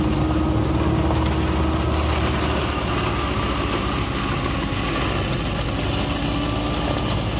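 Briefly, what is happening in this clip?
John Deere 5055E tractor's three-cylinder diesel running steadily under load, driving a rear-mounted forestry mulcher that shreds dog bush.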